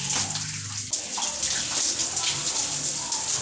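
Shower water spraying and splashing steadily as a body is rinsed off after exfoliating.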